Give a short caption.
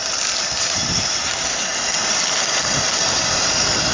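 Coleman propane camp stove burner running under a saucepan with a steady hiss, with two brief low rumbles.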